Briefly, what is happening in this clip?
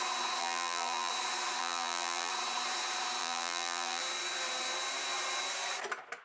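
Mini metal lathe running fast with a steady motor whine while turning down a bronze rod.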